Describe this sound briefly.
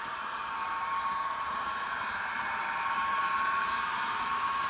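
Märklin HO model train running on the layout: a Class 218 diesel locomotive pulling loaded freight cars, with a steady motor whine and the rolling hiss of wheels on metal track.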